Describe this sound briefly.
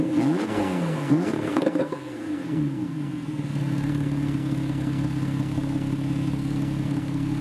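Porsche 911 Targa 4 GTS (991.2) 3.0-litre twin-turbo flat-six heard at the tailpipes, revved in a series of quick throttle blips.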